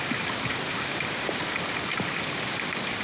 SBG, Mas Reig - Balsa
Exploración de la actividad en el fondo de la balsa de Mas Reig. Misteriosos sonidos producidos por anfibios, insectos y otros organismos.